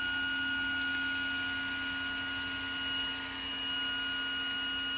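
Stepper motor of a Flsun Kossel delta 3D printer whining at one steady pitch as it drives a tower carriage down at constant speed, a stepper travel calibration move.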